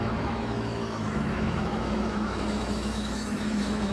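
Street traffic: buses and cars driving past close by, tyre and engine noise over a steady low engine hum, swelling as a vehicle nears late on.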